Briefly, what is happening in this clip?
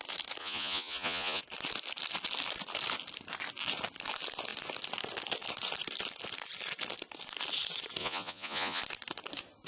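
Trading-card box and packs being torn open by hand.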